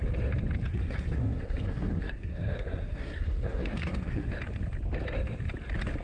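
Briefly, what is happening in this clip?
Mountain bike ridden fast down rough, muddy singletrack, recorded on a GoPro: loud wind and tyre rumble on the microphone, with constant clicks and rattles over the bumps.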